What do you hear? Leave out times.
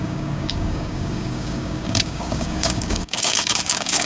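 Clear plastic shrink wrap being slit and torn off a smartphone box. A few light clicks come first.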